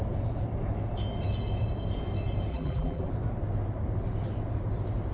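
Steady low rumble of a high-speed bullet train running, heard inside the passenger cabin. A little over half a second in, a cluster of high steady tones sounds for about two seconds over the rumble.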